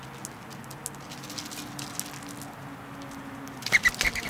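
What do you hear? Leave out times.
Birds feeding on a seed-covered platform feeder: light scattered ticks of pecking at seed.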